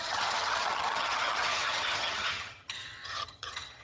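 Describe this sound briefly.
American Flyer 346 0-8-0 model steam locomotive running along S gauge track, a hissing mechanical run with fine rapid clicking that swells and fades as it passes, with a few brief breaks.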